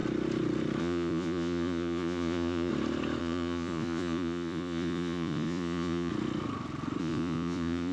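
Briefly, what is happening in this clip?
Dirt bike engine running while riding a trail, its note shifting as the throttle opens and closes, over a steady rush of wind and ground noise.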